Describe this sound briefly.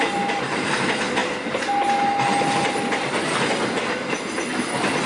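Passenger train coaches rolling past with a steady rush and wheel clatter over the rail joints.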